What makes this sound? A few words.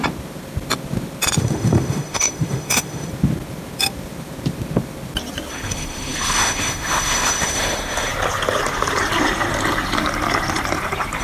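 pouring liquid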